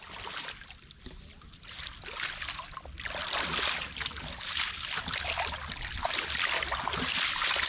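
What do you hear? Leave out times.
Shallow floodwater splashing and sloshing in irregular swells.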